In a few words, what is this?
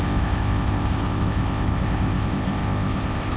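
boat motor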